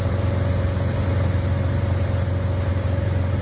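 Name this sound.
aircraft engine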